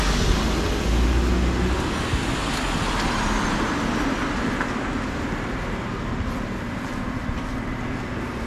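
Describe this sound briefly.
Street traffic.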